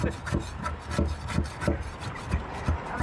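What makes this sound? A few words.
knocking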